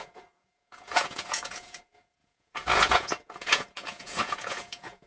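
Unpacking noise from a cardboard box and the plastic-wrapped parts of a table fan being opened and handled: irregular rustling and crinkling in short bursts, the loudest stretch starting about two and a half seconds in.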